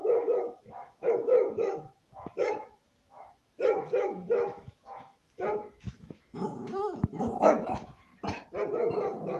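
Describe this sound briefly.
Small white dog barking over and over in quick runs of short barks, with brief pauses between the runs.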